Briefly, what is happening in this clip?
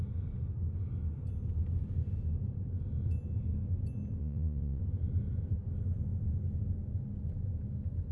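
Car cabin road noise while driving slowly: a steady low rumble of engine and tyres heard from inside the car, with a few faint clicks now and then.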